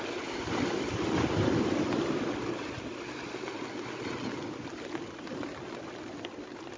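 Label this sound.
sea waves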